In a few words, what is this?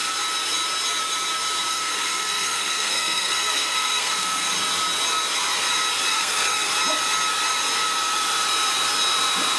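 hair dryer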